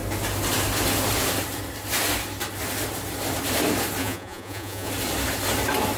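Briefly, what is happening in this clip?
Freezer drawers and frozen-vegetable packets being handled: a few separate clunks and knocks.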